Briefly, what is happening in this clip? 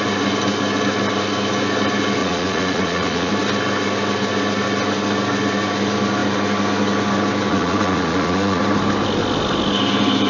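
Small hobby lathe running with a steady motor and gear whine as its carbide tool turns a stainless steel shot-glass blank.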